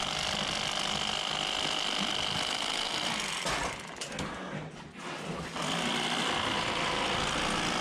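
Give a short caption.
Cordless electric fillet knife buzzing steadily as its reciprocating blades cut through a largemouth bass.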